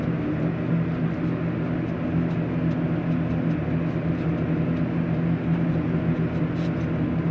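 A steady low mechanical hum with a faint hiss, unchanging throughout, with a few faint light clicks.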